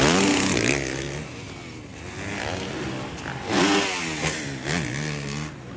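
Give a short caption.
Dirt bikes riding a supercross track, their engines revving up and down with the throttle, the pitch rising and falling again and again. At times two bikes can be heard together.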